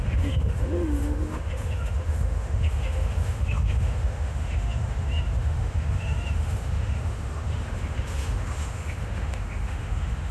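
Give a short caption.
A flock of young chickens feeding, with many short, high peeps and chirps scattered throughout and a few longer, lower calls, over a steady low rumble.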